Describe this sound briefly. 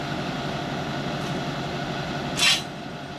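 Alsthom ALS diesel-electric locomotive with a Caterpillar engine running while shunting.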